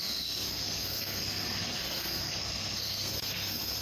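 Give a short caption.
A steady, high-pitched chorus of insects, with a few short falling bird chirps.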